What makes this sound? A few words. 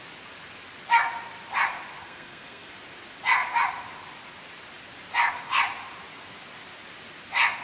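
dog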